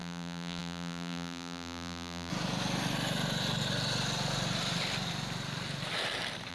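A motor vehicle passing, its engine hum rising to a peak about three and a half seconds in and then fading away. A short burst of noise comes near the end.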